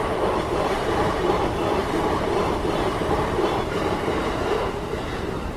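Nambu Line electric commuter train passing over a level crossing: steady noise of wheels running on the rails, easing off near the end as the last car clears the crossing.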